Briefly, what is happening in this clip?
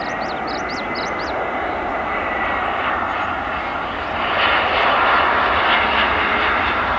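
Airbus A320 airliner's jet engines as the plane passes.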